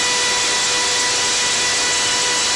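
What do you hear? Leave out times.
CNC router spindle running at high speed and milling a 2 mm aluminium composite (Dibond) panel: a steady high whine over a hiss of cutting.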